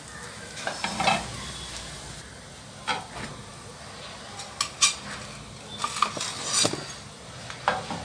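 Kitchen utensils knocking and scraping against a dosa pan and a stainless-steel plate as a dosa is folded and served: scattered short clinks, mostly a second or so apart, some in quick pairs.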